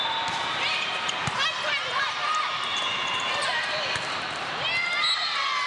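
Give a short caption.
Volleyball play in a large echoing hall: balls being struck and bouncing, sneakers squeaking on the court surface in short high chirps, and a steady din of players' and spectators' voices.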